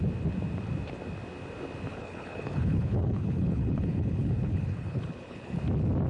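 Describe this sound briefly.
Wind buffeting a camcorder microphone: a low rumble that rises and falls in gusts, with a thin steady high whine underneath.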